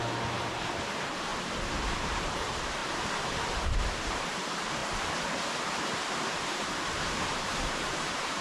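Steady rushing noise, strongest in the upper range, with one brief low thump about three and a half seconds in.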